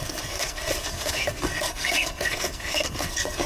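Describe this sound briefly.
Line being pulled out of a spring-loaded retractable clothesline reel, the spool giving a rapid, uneven run of small clicks with faint squeaks as the line comes off.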